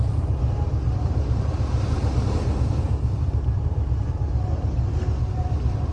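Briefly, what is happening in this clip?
Wind buffeting the microphone with a strong low rumble, over small waves washing onto the beach.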